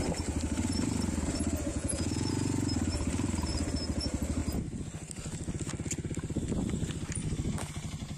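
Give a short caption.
Trail motorcycle engine running under way, its note rising and falling with the throttle.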